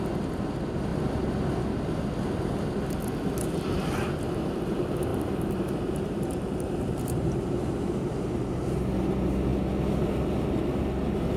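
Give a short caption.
Steady road and engine noise inside a car's cabin while driving on a highway, a constant low rumble with no let-up.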